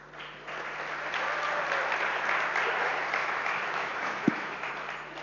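Audience applauding, swelling about half a second in and fading toward the end, with one brief knock near the end.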